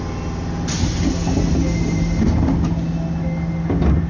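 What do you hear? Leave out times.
Osaka Metro Sakaisuji Line subway train standing at a station with a steady low hum.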